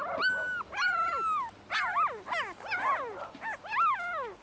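A litter of 19-day-old puppies whining and crying: a run of high, squeaky cries, most of them falling in pitch, with several pups crying over one another from about two seconds in.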